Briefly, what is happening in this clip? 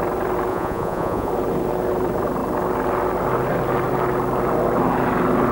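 A steady engine drone with a few held tones running through it, slowly growing louder.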